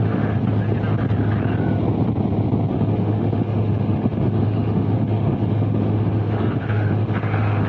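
Race camera motorbike's engine running steadily at cruising speed, with a constant low hum and rushing wind noise.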